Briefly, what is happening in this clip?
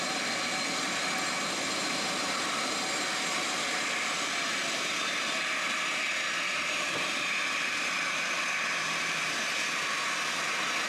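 Boeing 777-300ER's twin GE90 turbofan engines running at taxi power as the airliner taxis and turns onto the runway.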